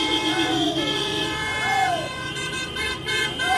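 Many car horns honking at once in long, overlapping blasts of different pitches from a slow line of passing cars.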